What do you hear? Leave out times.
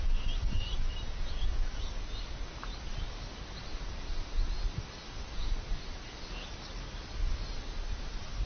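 Small birds chirping in short calls.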